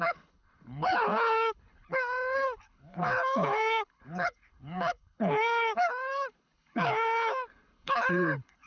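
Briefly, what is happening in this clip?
Goose honking: a quick series of a dozen or so loud honks, each breaking from a low note up to a higher one, the call used to bring Canada geese in over a decoy spread.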